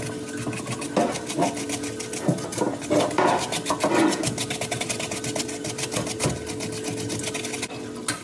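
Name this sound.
parts washer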